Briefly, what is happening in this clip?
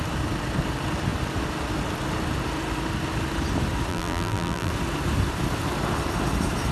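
A vehicle driving along a road, heard from on board: a steady low rumble of road and engine noise with a faint steady hum.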